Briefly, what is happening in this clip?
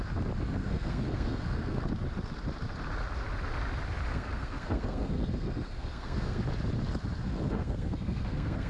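Mountain bike descending a dirt trail at speed: wind rushing over the action camera's microphone with a steady low rumble from the tyres and trail, dipping briefly a couple of times.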